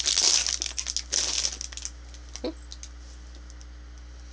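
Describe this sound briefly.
Plastic candy bag crinkling in quick bursts as it is handled and a Twizzlers twist is pulled out.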